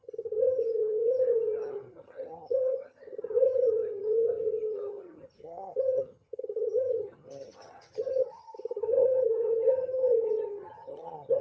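Puter pelung, a domestic collared dove, cooing. It gives three long, drawn-out coos that rise, hold and then fall away at the end, with short rising notes between them.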